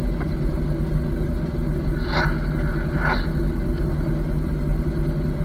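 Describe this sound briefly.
Pickup truck engine idling steadily with a deep, even rumble.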